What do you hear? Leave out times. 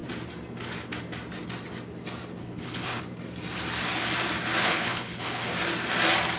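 Dry pinto beans being sorted by hand and dropped into a strainer: scattered small clicks.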